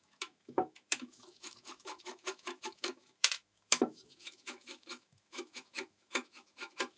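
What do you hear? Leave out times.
Screwdrivers working rusted slotted screws out of a rusty Raadvad bread slicer's metal frame. Quick runs of short scraping, grinding strokes as the seized threads turn, with several sharp clicks along the way.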